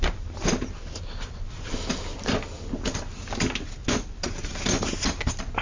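Folding camping chair being handled: its metal tube frame clicks and clinks and its fabric rustles, in scattered knocks with a sharp click about four seconds in.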